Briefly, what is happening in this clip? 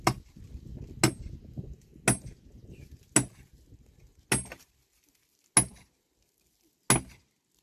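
Axe chopping into a dead, weathered tree trunk at its roots.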